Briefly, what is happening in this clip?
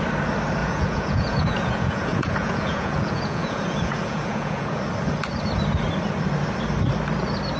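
Steady low rumble like distant traffic.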